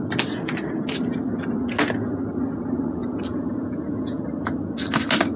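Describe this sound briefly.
Scattered light clicks and taps.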